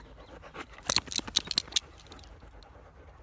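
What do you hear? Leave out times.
Handling noise from a dog's fur rubbing against the phone.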